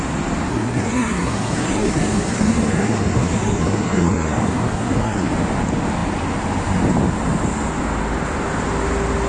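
City street traffic: a steady wash of cars driving past on a multi-lane avenue, engine and tyre noise without any single standout event.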